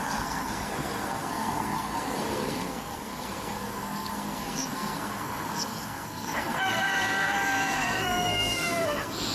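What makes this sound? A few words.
rooster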